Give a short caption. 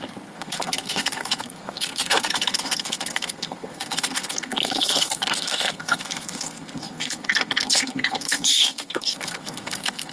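Close-miked eating sounds: chewing with wet, clicky mouth noises in short bursts and pauses, as jjajangmyeon (black-bean noodles) and pickled yellow radish are eaten.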